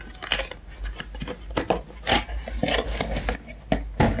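Cardboard box lid being worked open by hand: scattered light taps, scrapes and rustles, with one sharper knock about four seconds in.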